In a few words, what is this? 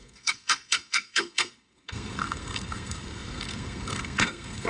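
ratchet wrench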